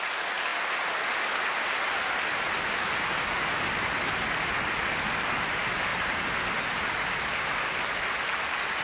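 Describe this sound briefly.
Audience applauding in a large concert hall.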